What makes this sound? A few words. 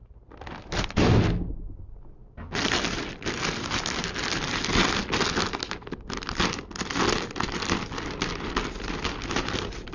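plastic bag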